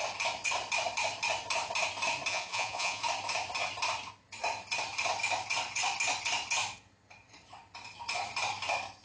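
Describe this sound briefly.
A spoon stirring flour and water in a mug with quick, even strokes that clink against the sides, mixing a flour paste to thicken porridge. The stirring stops briefly a few times.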